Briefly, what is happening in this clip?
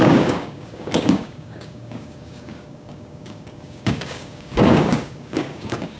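Two wrestlers' bodies thudding onto a padded crash mat as an inside-trip takedown is drilled over and over.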